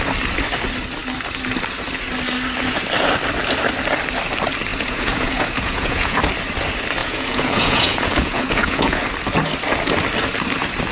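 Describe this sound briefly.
Mountain bike riding down a rough dirt trail: constant rattling and knocks from the bike over the ground, with a low rumble and a steady buzz that comes and goes.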